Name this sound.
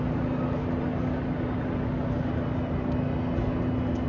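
traffic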